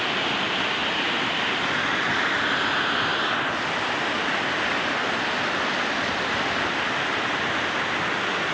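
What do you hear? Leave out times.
Fast, turbulent mountain stream rushing over rocks and boulders: a steady, even roar of white water.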